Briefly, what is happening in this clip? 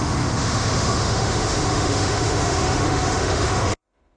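Train crossing a long railroad trestle, a steady rumble that grows louder, with wind on the microphone.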